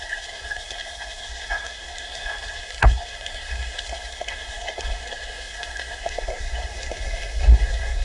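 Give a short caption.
Underwater sound picked up by a camera mounted on a speargun: a steady crackle of reef noise, broken by a few sharp knocks.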